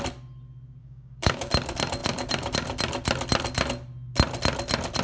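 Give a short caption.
1908 Hammond No. 2 typewriter being typed on at speed: rapid keystrokes, each one a hammer hitting the type shuttle from behind.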